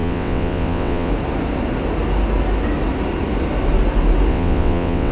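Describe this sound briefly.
ScotRail electric multiple-unit train pulling out of an underground platform. Its motors whine, climbing in pitch as it gathers speed, over a steady rumble of wheels on rail.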